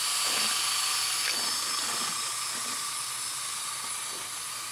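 Cordless drill spinning a 3D-printed PLA propeller under water to drive an inflatable raft. A steady motor whine sits over a hissing churn, slowly fading.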